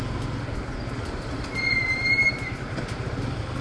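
Motorcycle engine running steadily under road and wind noise while riding. About two seconds in, a high, steady squeal sounds for about a second.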